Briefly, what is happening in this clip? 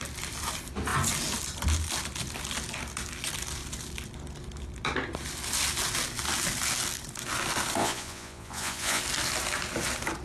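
Plastic stretch wrap crinkling and crackling irregularly as it is peeled and pulled off a cardboard-wrapped picture frame, with a few sharp snaps.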